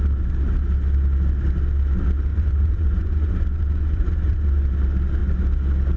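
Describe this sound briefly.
Aeronca Champ's piston engine and propeller running steadily at takeoff power during the takeoff roll and climb-out, heard from inside the small cabin as a loud, even drone.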